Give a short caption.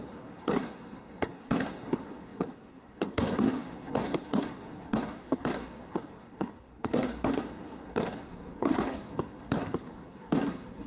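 A 150-shot consumer fireworks cake with 30 mm tubes firing continuously.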